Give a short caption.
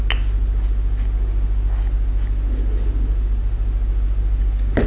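Close handling sounds of painting a small 3D-printed badge with a fine brush: scattered light taps and clicks with faint scratchy brush strokes, over a steady low hum.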